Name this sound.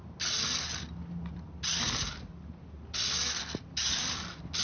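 toy motor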